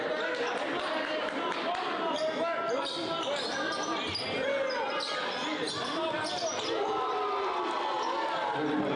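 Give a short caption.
A basketball bouncing on a hardwood gym floor under a steady hubbub of many voices and crowd chatter echoing in the gymnasium.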